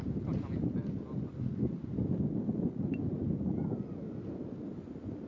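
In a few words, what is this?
wind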